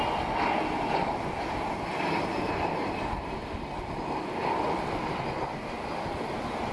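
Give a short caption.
Jet aircraft engines running loud.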